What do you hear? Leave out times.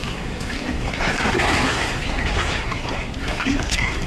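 Seawater splashing and lapping against rocks as large fish churn the surface.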